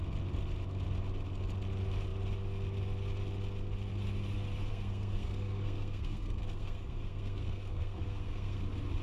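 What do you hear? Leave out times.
Ferrari F430 Spider's V8 engine running steadily while cruising, with wind and road noise over the open top.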